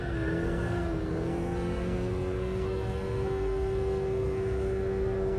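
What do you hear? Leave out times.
A pickup truck's engine revving hard and held high during a burnout, with tyres squealing.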